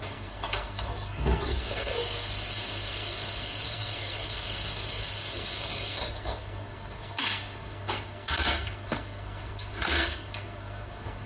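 Kitchen tap running for about four seconds, then shut off abruptly, likely water drawn for boiling noodles. There is a knock just before the water starts and three sharp knocks and clatters of kitchenware after it stops, the last the loudest.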